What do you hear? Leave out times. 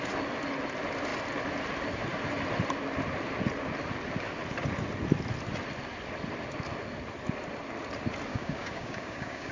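Riding noise of an A2B Metro electric bike at speed: a steady hum from the drivetrain and tyres, with wind on the microphone. Scattered sharp knocks and rattles come through.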